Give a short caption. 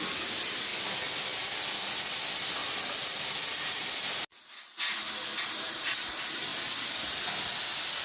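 A steady, loud hiss with a few faint clicks.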